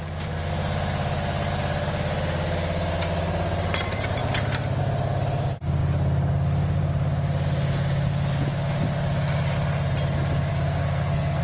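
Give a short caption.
A vehicle engine idling steadily.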